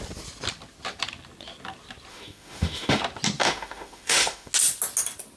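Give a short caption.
Scattered light plastic clicks and taps from a keycap being pried off a Logitech rubber-dome keyboard and handled.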